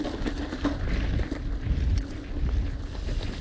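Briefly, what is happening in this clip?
Mountain bike riding down a dirt trail: the tyres rumble over the ground and the bike rattles and knocks over bumps, under heavy wind noise on the action camera's microphone.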